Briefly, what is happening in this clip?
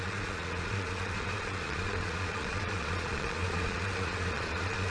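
Yamaha FZ6R's 600 cc inline-four engine running at a steady cruise under wind and road noise.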